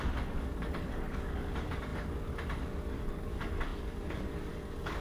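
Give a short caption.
Irizar i2e electric bus standing at a stop: a steady electric hum over a low rumble.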